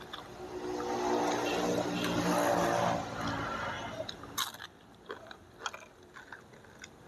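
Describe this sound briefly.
Two people eating noodle soup: spoons and forks clicking against bowls, with chewing and crunching of crisp fried tempeh.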